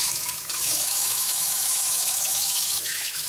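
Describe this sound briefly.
Kitchen tap running steadily into a sink while sliced raw chicken breast is rinsed by hand under the stream, with splashing and a few light knocks.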